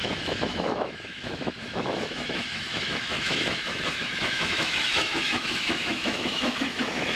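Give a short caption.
Two steam tank engines working a train of coaches past: exhaust beats and hissing steam, with the wheels clattering over the rail joints as the coaches roll by.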